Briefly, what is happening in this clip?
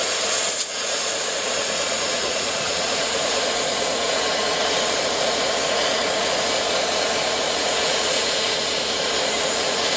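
Slow-moving train of a Class 67 diesel locomotive and the A1 Pacific steam locomotive 60163 Tornado.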